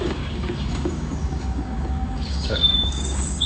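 A few short, faint, high bird chirps in the second half, over a steady low hum.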